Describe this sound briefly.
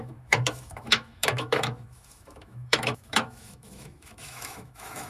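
Steel wrench working loose a heavily corroded JIC fitting on a hydraulic line.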